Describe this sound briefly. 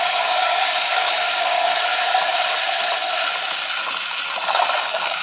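Toy toilet's battery-powered flush running: a small motor whirs steadily as it swirls the water in the bowl.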